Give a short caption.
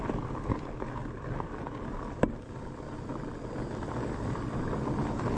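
Fat bike rolling along a snowy, icy trail: a steady rolling noise of its wide tires on the snow and ice.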